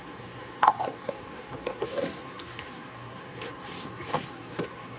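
Knocks and clicks of a handmade egg-shaped deck box's pieces being handled, pulled apart and fitted back together, with a short scraping rub about two seconds in. The loudest knock comes just under a second in.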